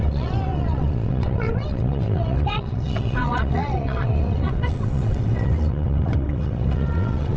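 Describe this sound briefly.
Steady low road and engine rumble inside a moving car's cabin.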